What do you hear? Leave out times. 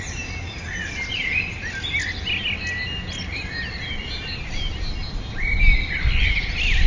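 Many birds chirping and calling in a busy chorus of short, high, gliding notes.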